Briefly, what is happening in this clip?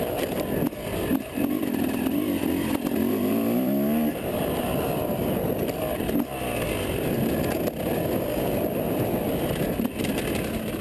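Yamaha YZ250 two-stroke single-cylinder motocross engine, heard close up while riding, revving up and dropping back over and over as the rider accelerates, shifts and backs off around a dirt track.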